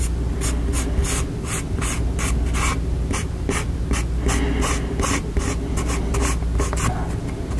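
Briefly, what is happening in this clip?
A marker tip scratching over a small wooden model piece in quick, irregular short strokes, the way trim is coloured in, over a faint steady low hum.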